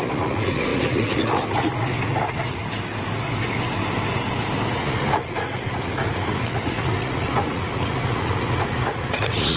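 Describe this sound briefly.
Heavy diesel engines of a Komatsu crawler bulldozer and a Mitsubishi Fuso dump truck running under load as the dozer pushes the overloaded, bogged-down truck.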